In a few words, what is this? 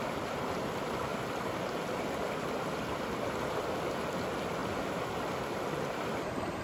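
stream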